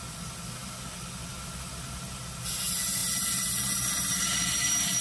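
Electric belt grinder running with a steady hum; about halfway through, the steel bit of an old axe head is pressed against the abrasive belt and a loud, steady grinding hiss starts as the edge is reground.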